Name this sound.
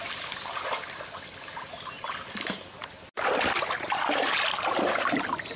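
water splashing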